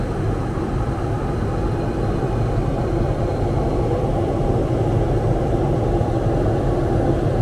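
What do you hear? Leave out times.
Jet airliner noise: first a steady engine hum on the apron.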